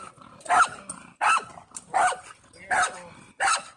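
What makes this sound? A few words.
dog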